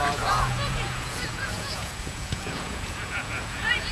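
A man's shout at the start, then faint distant shouting of players on the football pitch over a steady outdoor rumble.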